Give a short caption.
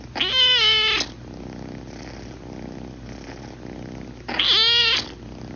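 Kittens meowing.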